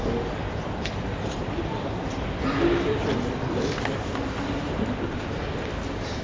Der Mehlplatz liegt mitten in der Grazer Innenstadt zwischen Färberplatz und Glockenspielplatz. Es gibt mehrere Passagen zur Herrengasse, sowie zum Dom von Graz
Graz, Österreich, 8 January 2016